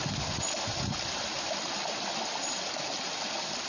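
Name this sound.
stream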